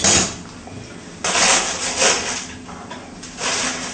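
Metal firebox door of a wood-burning kitchen stove banging shut once, a sharp clank about a quarter second in, followed by softer rustling.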